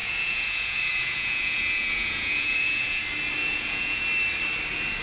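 Blade mCX micro coaxial RC helicopter in flight: a steady high-pitched whine from its small electric motors over the hiss of its spinning rotors.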